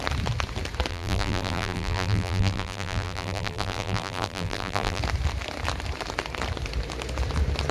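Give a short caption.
Steady rain: many small drop ticks over an even hiss, with a low rumble underneath.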